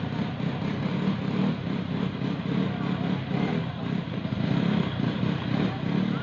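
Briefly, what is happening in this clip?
Small motor scooter engines running and revving unevenly, with crowd voices in the background.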